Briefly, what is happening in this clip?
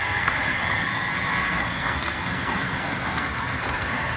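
Model Garratt steam locomotive and freight cars running along the layout track, a steady running noise of the motor and wheels on the rails.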